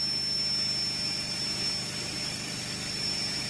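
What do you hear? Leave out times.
A steady, low mechanical hum, like a motor running, that starts and stops abruptly at shot changes.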